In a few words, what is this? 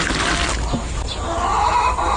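chicken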